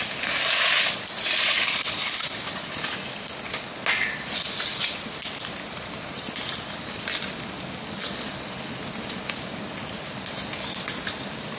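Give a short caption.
Insects trilling faintly in one unbroken high-pitched note.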